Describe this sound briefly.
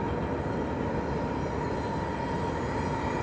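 Double-stack container freight train rolling past on a curve, with a steady rumble of wheels on rail and long, steady squeals from wheel flanges grinding on the curving track.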